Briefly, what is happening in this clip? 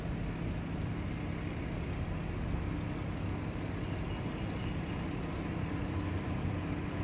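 Steady low drone of a car's engine and cabin noise, heard from inside a slowly moving car.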